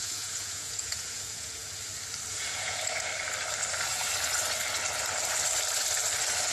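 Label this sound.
frying food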